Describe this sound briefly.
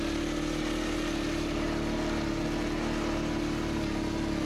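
Quad bike (ATV) engine running steadily as it is ridden through deep snow, heard from the rider's seat.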